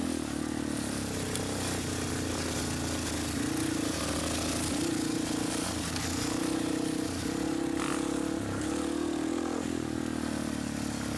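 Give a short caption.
Dirt bike engine running steadily, its pitch rising and falling with the throttle, with occasional knocks and rattles.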